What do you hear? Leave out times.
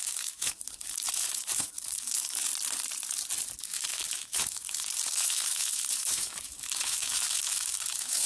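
Pink floam slime, packed with small foam beads, being squeezed and kneaded by hand: a dense, continuous crackling and crunching of the beads as the slime is pressed and pulled.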